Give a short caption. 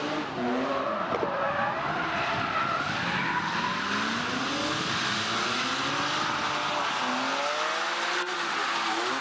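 BMW E36 cars drifting on a wet track: their engines rev up and down again and again as the throttle is worked through the slides, with tyres squealing and hissing underneath.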